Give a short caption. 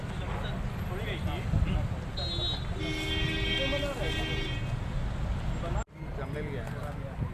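Outdoor murmur of voices and road traffic.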